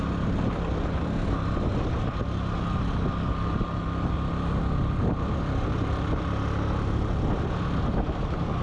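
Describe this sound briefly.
Motor vehicle engine running steadily while under way, with a continuous rush of road and wind noise.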